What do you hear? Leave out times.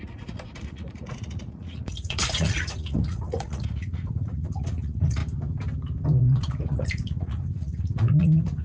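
Water slapping and splashing around a wooden fishing boat over a steady low rumble.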